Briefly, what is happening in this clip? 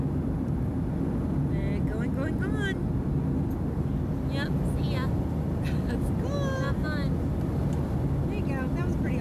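Steady drone inside an airliner cabin in flight: engine and airflow noise with a low, even hum.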